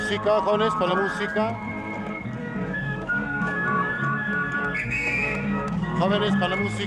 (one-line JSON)
{"title": "de Mayo, Centro histórico de Puebla, Puebla, Pue., Mexique - Puebla - 5 de Mayo", "date": "2021-11-08 09:40:00", "description": "Puebla - Mexique\nÀ l'entrée de 5 de Mayo il interpèle les passants avec un faux orgue de barbarie.", "latitude": "19.04", "longitude": "-98.20", "altitude": "2157", "timezone": "America/Mexico_City"}